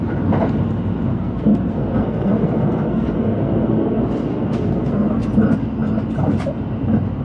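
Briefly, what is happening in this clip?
Limited Express Shirasagi electric train running at speed, heard from inside the passenger car.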